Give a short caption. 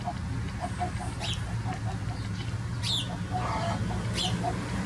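Chickens clucking softly in a quick, steady run of short low notes, with a few sharp high chirps scattered through.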